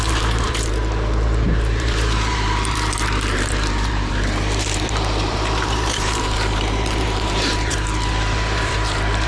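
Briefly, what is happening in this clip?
Stihl top-handle chainsaw idling steadily.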